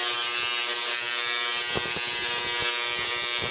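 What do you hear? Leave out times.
A DRSSTC (dual-resonant solid-state Tesla coil) running, with a steady buzz and an arc to an overhead ground terminal crackling and popping.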